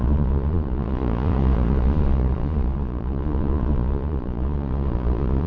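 A car driving at highway speed, heard from inside the cabin: a steady low rumble of road and engine noise.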